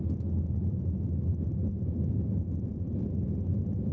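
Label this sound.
jet airliner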